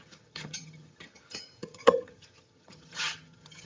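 Metal tools and motorcycle parts clinking and tapping, with one sharp ringing metallic clink about two seconds in and a short hiss a little after three seconds.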